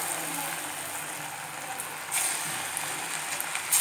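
Moong dal pakodas deep-frying in hot oil in a kadai: a steady sizzle, swelling louder about two seconds in and again near the end as a fresh lump of batter is dropped into the oil.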